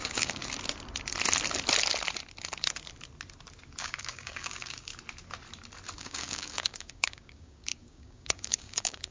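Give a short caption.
Paper burger wrapper crinkling and rustling as hands open and fold it back from a burger. It comes in irregular bursts.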